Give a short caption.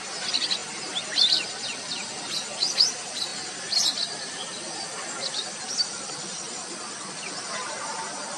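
Wild birds calling.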